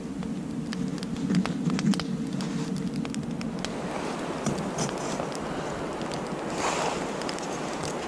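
Small wood fire burning in a stainless steel twig stove under a kettle, crackling with scattered sharp pops and clicks over a steady low hiss.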